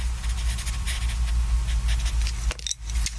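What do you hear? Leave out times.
Colored pencil scratching across sketchbook paper in quick back-and-forth shading strokes.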